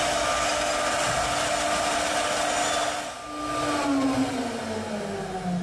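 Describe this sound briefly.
Handheld electric power tool running steadily as it cuts along a wooden beam, a loud whine with a rushing noise.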